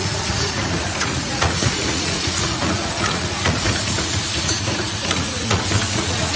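Round-ring clothes peg assembly machine running: a steady hiss and low hum, with sharp mechanical clicks about once or twice a second at an uneven spacing.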